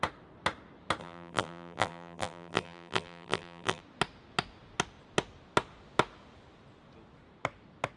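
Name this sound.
hammer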